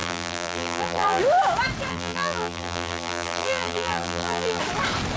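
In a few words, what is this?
rain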